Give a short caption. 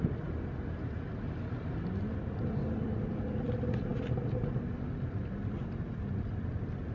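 Steady low rumble of street traffic.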